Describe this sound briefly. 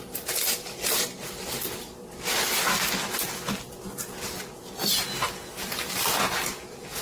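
Large kitchen knife chopping a bunch of kale leaves on a plastic cutting board.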